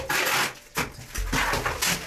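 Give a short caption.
Mason's trowel scraping cement mortar out of a pan and flinging it onto a brick wall to plaster it: a run of quick scrapes and wet slaps, one after another.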